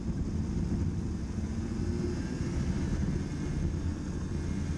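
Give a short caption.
Racing kart engine heard from onboard, held at high revs.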